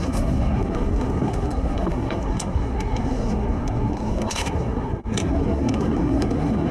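Car driving along a road, heard from inside the cabin: a steady low rumble of tyres and engine, with a few sharp clicks and rattles. The sound briefly drops out about four and a half seconds in.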